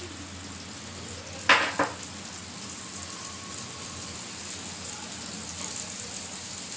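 Butter tadka with mustard seeds and a whole dried red chilli sizzling steadily in a small tempering ladle over a gas flame, with two sharp pops a little after one and a half seconds in.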